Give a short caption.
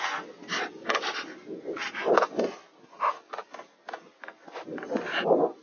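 Stones being handled, with irregular scrapes, rubs and light knocks.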